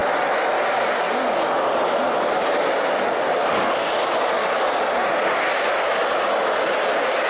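Several ice-racing cars on studded tyres sliding through an icy, snow-covered corner: a loud, steady rush of tyre and motor noise with no clear engine note.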